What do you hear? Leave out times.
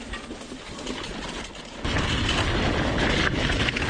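Mountain bike rolling fast down a dirt singletrack, heard on a GoPro: wind rushing over the microphone with tyre noise and bike rattle over the trail surface.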